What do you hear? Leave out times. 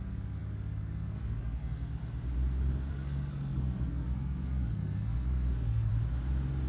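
Toyota LandCruiser 80 series engine running at low revs as the four-wheel drive crawls up a rocky track.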